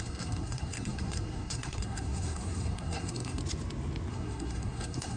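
Light scattered clicks and rustles of trading cards being handled in soft plastic sleeves and a rigid plastic holder, with a sharper click about two seconds in and another about five seconds in, over a faint low hum.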